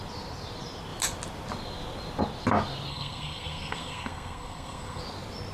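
A sharp click about half a second in, then two louder knocks close together, as red-handled cutting pliers are worked and set down on the worktable. Faint bird chirps run behind.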